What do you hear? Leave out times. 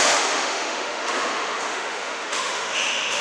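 Badminton rally.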